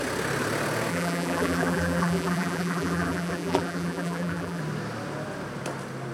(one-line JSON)
{"title": "Carrer Sant Rafael, Tàrbena, Alicante, Espagne - Tàrbena - Espagne - Ambiance du soir sur la place du village.", "date": "2022-07-22 21:00:00", "description": "Tàrbena - Province d'allocante - Espagne\nAmbiance du soir sur la place du village.\nZOOM F3 + AKG C451B", "latitude": "38.69", "longitude": "-0.10", "altitude": "561", "timezone": "Europe/Madrid"}